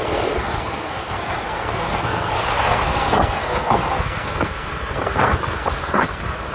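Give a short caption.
Wind buffeting the microphone of a camera riding along a road, over steady rolling road noise, with scattered knocks and rattles from bumps in the ride.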